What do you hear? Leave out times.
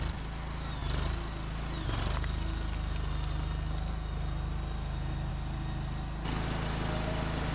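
Engine of a stand-on tracked mini skid steer running steadily as the machine drives and works its log grapple.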